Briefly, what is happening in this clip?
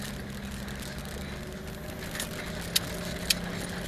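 Off-road vehicle's engine heard from inside the cab while driving a rutted dirt road, its note stepping up and down with the throttle, over a constant clatter of rattles and knocks from the body bouncing.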